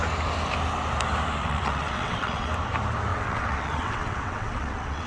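Steady low rumble of vehicle engines, with a few faint light ticks scattered through it.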